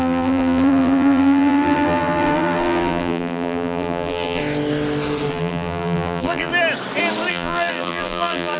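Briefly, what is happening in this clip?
Onboard sound of a Legends race car's Yamaha motorcycle engine at racing speed. Its pitch climbs along each straight and drops into each turn, over about two laps.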